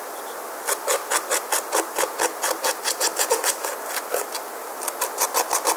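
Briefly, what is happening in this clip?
Metal ball-tip stylus scraping and crushing pressed eyeshadow in its palette pans, in quick runs of small scratchy clicks broken by short pauses.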